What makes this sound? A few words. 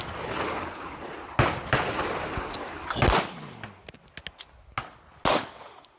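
pistol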